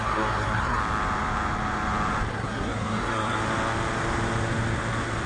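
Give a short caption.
Brushless electric motor and propeller of a radio-controlled Piper J-3 Cub model running steadily in flight.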